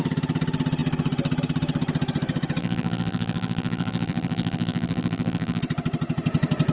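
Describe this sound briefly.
Engine of a small wooden motorboat running under way, with an even rapid beat and water hissing past the hull.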